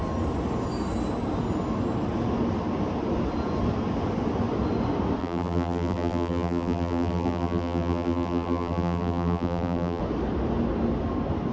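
Tokaido Shinkansen train running past the platform: a steady, loud rumble of wheels and running gear with a faint whine. It eases off slightly right at the end.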